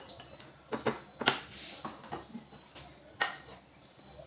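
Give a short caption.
Irregular clinks and scrapes of a metal ladle against a bowl as pancake batter is stirred and scooped.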